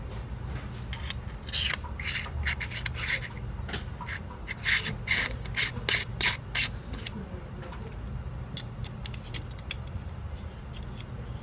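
Threads of a clip-on phone lens's wide-angle and macro elements being turned and screwed together by hand, scraping and clicking in short bursts that come loudest about two seconds in and again around five to seven seconds in. A steady low hum runs underneath.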